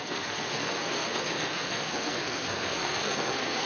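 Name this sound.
hiss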